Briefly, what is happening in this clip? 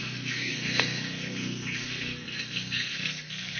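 A flock of small birds chirping in quick, repeated calls, over a steady low hum.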